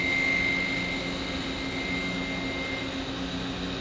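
Okuma LT 300 CNC lathe running: a steady machine hum with a thin high whine that fades out about three seconds in.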